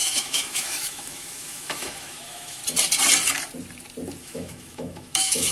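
A steel spoon stirring and scraping chopped tomatoes and spices around a steel pot as they sizzle in hot oil, with louder bursts of scraping about two and a half seconds in and again near the end.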